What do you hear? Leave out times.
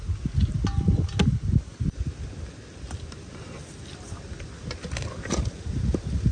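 Steel skimmer ladle clinking and scraping against a metal cooking pot and a steel serving bowl, with soft thuds as scoops of cooked chicken curry drop into the bowl.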